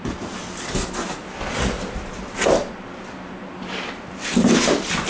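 Styrofoam packaging inserts being handled and pulled out of a cardboard box: a series of short rubbing and scraping noises, loudest about two and a half seconds in and again in a cluster near the end.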